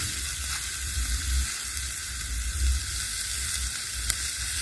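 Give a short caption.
Zucchini and eggplant slices sizzling steadily on a hot steel griddle plate over a wood fire.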